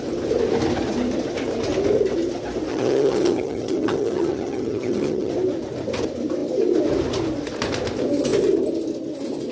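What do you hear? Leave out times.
Many domestic pigeons cooing at once, a steady low stream of overlapping coos with no break.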